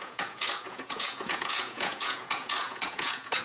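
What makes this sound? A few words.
ratchet wrench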